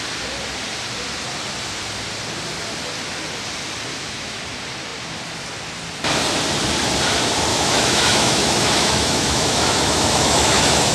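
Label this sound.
metro train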